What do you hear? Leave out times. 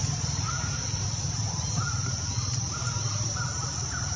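Forest ambience: a steady high-pitched insect drone, over a low steady hum.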